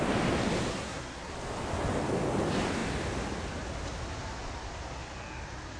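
Ocean surf breaking and washing up a pebble beach, in two surges, one at the start and another about two to three seconds in, then slowly fading.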